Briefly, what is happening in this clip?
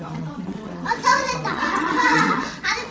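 Background voices, children's among them, talking and calling out in a room.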